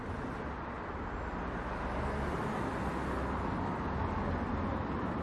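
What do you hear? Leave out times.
Street traffic noise with a car driving past close by.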